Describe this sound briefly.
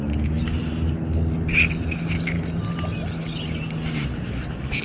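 Outdoor ambience with scattered clicks and rustles of hands handling fishing tackle and bait.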